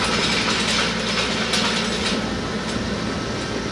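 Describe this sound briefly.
TYM T474 compact tractor's diesel engine running steadily under load while it drags a land plane through dirt and gravel, with the gritty scrape of soil and stones under the implement.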